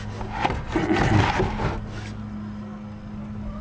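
Rustling and knocking against a wooden chicken nesting box for about two seconds, then only a steady low hum.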